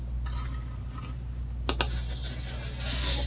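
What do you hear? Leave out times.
Computer mouse clicks.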